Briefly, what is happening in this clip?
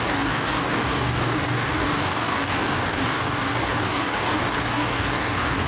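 Muddy water rushing steadily through a concrete culvert and splashing over its edges.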